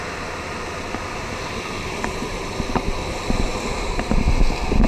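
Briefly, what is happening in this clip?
An off-road SUV driving slowly along a muddy, rutted track, heard from a pole-mounted camera held outside the window: a steady noise of the running vehicle.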